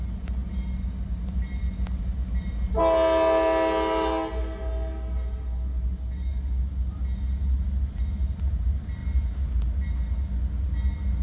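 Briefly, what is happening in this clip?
Approaching Norfolk Southern diesel freight locomotive sounding its multi-note air horn at a grade crossing.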